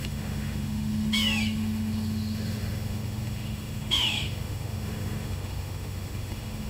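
Two short animal calls, each falling in pitch, about three seconds apart, over a steady low hum.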